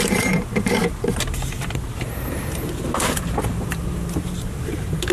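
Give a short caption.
Scattered clinks, knocks and rustles of small objects being handled in a van's kitchen area: things taken down from a shelf and a cup and tea bag handled at the counter, over a low steady hum.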